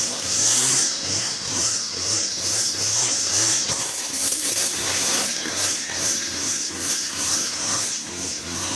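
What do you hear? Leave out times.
Gas string trimmer (weed eater) running while cutting grass, its engine pitch rising and falling again and again as the throttle is worked, with the hiss of the spinning line on top.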